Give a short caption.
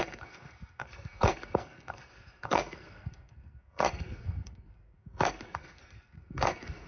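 Glock 19 9mm pistol fired semi-automatically: a quick string of several shots.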